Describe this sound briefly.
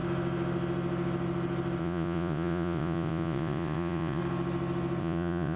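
Challenger ultralight aircraft's engine and propeller running steadily at cruise, a constant drone.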